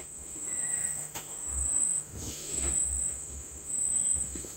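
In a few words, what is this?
cricket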